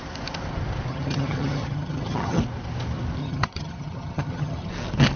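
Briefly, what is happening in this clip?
Inside a car.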